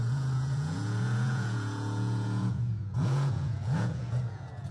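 Monster truck's V8 engine running, then revving hard: its pitch climbs and holds as the truck accelerates into a jump. A string of short, quick revs follows as it goes airborne over crushed cars.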